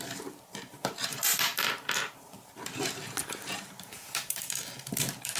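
K'nex plastic rods and connectors clicking and clattering as they are handled and snapped together, with a cluster of sharp clicks about a second in and a quick rattle of clicks near the end.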